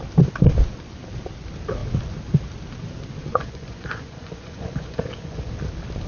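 Underwater ambience over a coral reef, heard through a camera's waterproof housing: faint, scattered clicks and knocks, the loudest two close together about half a second in.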